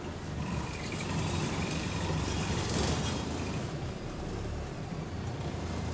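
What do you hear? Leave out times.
Double-decker bus under way, heard from the upper deck: the engine runs with interior parts rattling loudly to its vibration.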